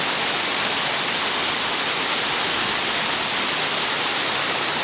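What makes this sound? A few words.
stream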